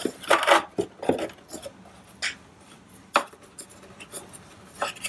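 Hands working the electric motor loose in a Toro Power Shovel's plastic housing during disassembly: scattered knocks, clicks and rattles of plastic and metal parts, with a cluster of them about half a second in and a few single knocks later.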